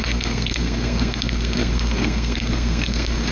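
Chewing on a soft stroopwafel, with no crunch, heard as scattered faint mouth clicks over a steady low hum.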